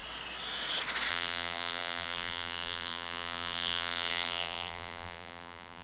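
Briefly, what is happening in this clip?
A 1/10-scale RC touring car's motor and gears whining, the pitch rising and falling again and again as it speeds up and slows down, with tyre noise on asphalt.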